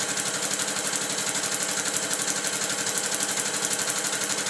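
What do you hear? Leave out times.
Domestic electric sewing machine stitching steadily at speed through crepe paper, its needle beating rapidly and evenly over the motor's hum; the top thread tension is set to its highest and the thread is held back so that the paper gathers into ruffles.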